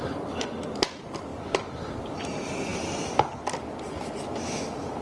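A few sharp clicks and taps from the hardware and plastic of a mini dirt bike's front number plate being fitted and fastened by hand, with a soft rustle partway through.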